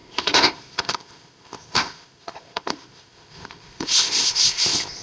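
Hinged plastic lid of a weatherproof outdoor double socket being flipped and snapped shut: a few sharp plastic clicks and knocks. Near the end a hand rubs over the closed lid for about a second.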